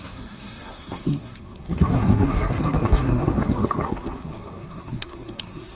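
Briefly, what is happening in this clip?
Scuba diver breathing through a regulator underwater.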